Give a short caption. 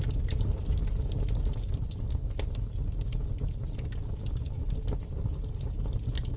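Wood fire burning, with a steady low rumble and frequent sharp crackles and pops from the burning logs.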